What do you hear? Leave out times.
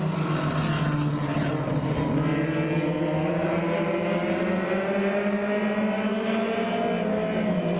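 Focus midget race cars with Ford Focus four-cylinder engines lapping a speedway under race speed. The engine note climbs and falls again and again as the cars circle the track, loudest as they pass close by.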